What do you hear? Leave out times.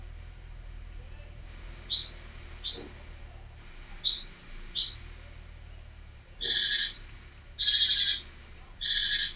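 Small birds singing and calling.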